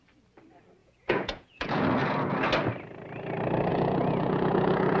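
A few sharp clunks about a second in, then the old truck's engine starts up and runs steadily.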